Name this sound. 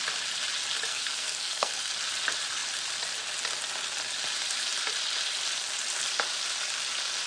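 frying meat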